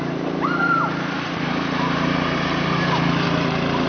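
Riding garden tractor engine running steadily as it tows a loaded cart across grass. About a second in, a short high-pitched squeal from a rider's voice.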